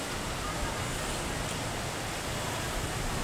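Busy outdoor ambience: a steady, dense rush of noise with a low rumble and indistinct voices in it.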